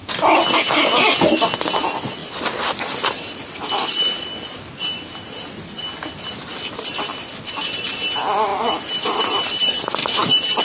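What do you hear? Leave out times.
A tiny puppy playing with a lattice toy ball that has a bell inside: the bell jingles off and on as the ball is pushed and rolled about, with light knocks of the ball.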